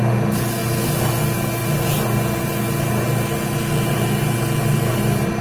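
Ridgid oscillating spindle sander running with a steady hum, its sanding drum rasping against the edge of a bandsawn wooden piece from about half a second in until near the end.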